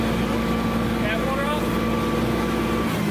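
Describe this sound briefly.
A heavy engine running steadily at a constant speed.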